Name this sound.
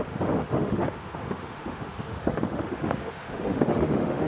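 wind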